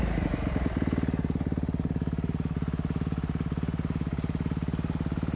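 Off-road vehicle's engine dropping back from revs to idle about half a second in, then idling steadily with an even, rapid pulse.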